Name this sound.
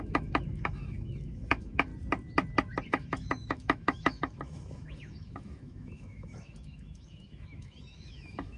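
knocking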